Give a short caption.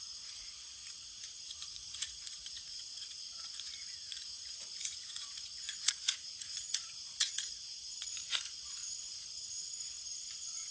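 Steady high-pitched chorus of forest insects.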